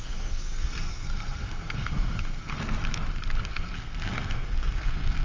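Mountain bike (a YT Capra) descending fast over rough grass, with a steady low rumble of wind buffeting the microphone and frequent sharp rattling ticks from the bike over the bumpy ground.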